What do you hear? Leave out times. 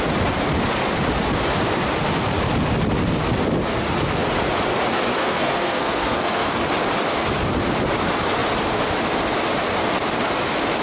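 River whitewater rapids: a steady rush of churning water.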